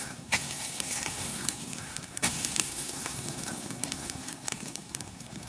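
Small pile of dry weeds burning and crackling, with many sharp pops and a few louder snaps about half a second in and near the middle.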